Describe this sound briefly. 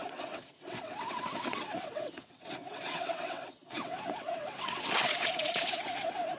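Electric motor and geared drivetrain of an Axial SCX10 RC crawler whining as it drives through swamp water and weeds, the pitch wavering up and down with the throttle over a splashing hiss.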